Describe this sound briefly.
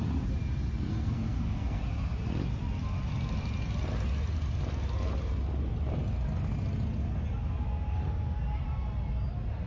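Motorcycle engines running steadily with a deep, pulsing rumble, mixed with indistinct voices.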